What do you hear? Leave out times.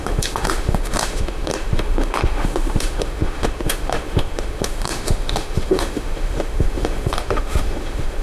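Close-up crunching and chewing of hard candy, many sharp bites and crunches in quick succession.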